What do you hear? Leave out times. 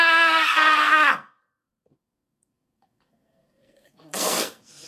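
A teenage boy screaming.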